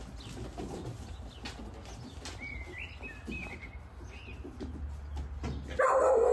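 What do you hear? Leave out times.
Small birds chirping on and off.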